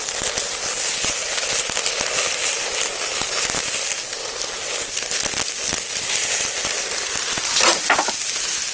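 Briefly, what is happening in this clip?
A wild hog ham sizzles on the grate over a flaring charcoal fire: a steady hiss of fat cooking in the flames.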